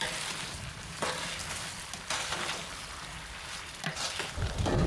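A wooden spoon stirring strawberries and sugar in a black metal pan, with a few sharp knocks and clicks, the loudest about three and a half seconds in. A louder low rushing noise comes in near the end.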